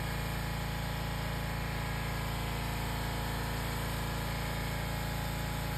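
Small gasoline engine running steadily at one constant speed, an even drone with no change in pitch.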